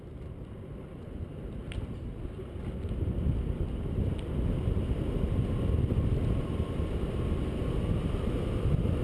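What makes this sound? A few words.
wind noise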